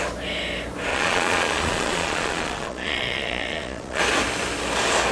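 A person blowing on a spoonful of hot noodle soup to cool it: several long, breathy blows with short breaks between.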